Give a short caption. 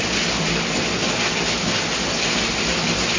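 Steady thunderstorm rain: an even hiss of rainfall with a low, continuous rumble underneath.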